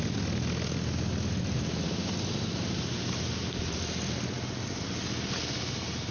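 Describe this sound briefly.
Low engine rumble of a motor vehicle.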